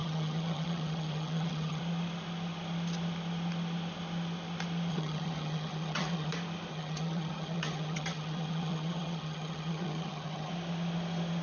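Steady machine hum with an even hiss, and a handful of short clinks of a steel spoon against a steel plate between about two and a half and eight and a half seconds in.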